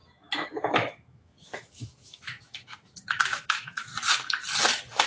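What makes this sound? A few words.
packaging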